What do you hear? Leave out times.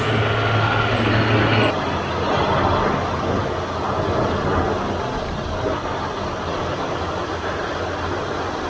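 John Deere loader tractor's diesel engine running while it carries round hay bales on a bale grapple and sets one into a feeder.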